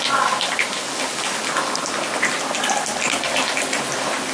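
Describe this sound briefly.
A cat eating raw beef and egg yolk from a plate: faint, irregular wet smacks and clicks of licking and chewing.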